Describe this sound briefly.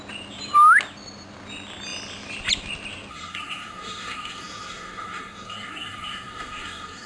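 Common myna calling.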